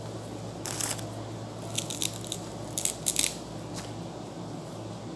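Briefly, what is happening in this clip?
Bunches of fresh mint being handled and trimmed.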